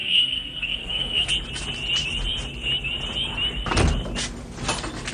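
Steady, high, pulsing chirring of night insects. About four seconds in it stops and gives way to a door sound and a couple of knocks and thuds.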